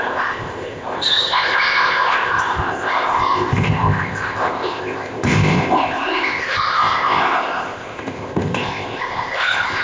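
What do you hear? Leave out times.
A futsal ball is kicked and bounced on a hardwood gym floor.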